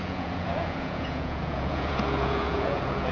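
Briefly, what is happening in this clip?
Town street ambience: a steady low hum of cars on the road beside the pavement.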